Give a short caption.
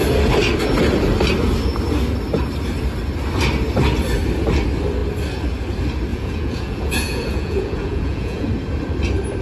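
Freight cars rolling past on steel wheels.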